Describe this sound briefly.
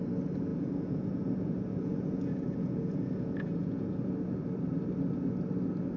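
Steady low hum of a small fan or motor. A few faint light clicks come from jumper-wire sockets being handled and slid onto the rotary encoder's pins.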